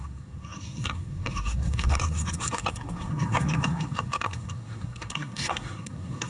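Light metal clicks and scrapes of a spark plug socket and extension turned by hand, threading a new spark plug into the cylinder head of a Honda J35 V6, with one sharper click about five and a half seconds in over a low rumble of handling noise.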